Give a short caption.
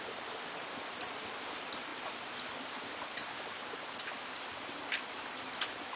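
Jigsaw puzzle pieces picked from a pile on a table and pressed into a puzzle board, making faint, irregular light clicks and taps.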